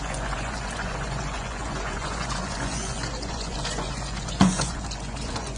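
Chayote and chana dal kootu simmering softly in a steel pan while a steel ladle stirs it through, with one sharp knock of the ladle against the pan about four and a half seconds in.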